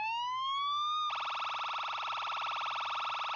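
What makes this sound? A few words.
siren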